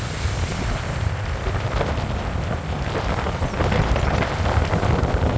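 Wind buffeting the microphone: a loud, steady low rumble with hiss.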